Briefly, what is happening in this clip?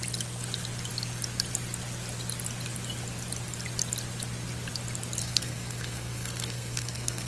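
Aquarium filter running: water pouring and trickling steadily over a constant low hum.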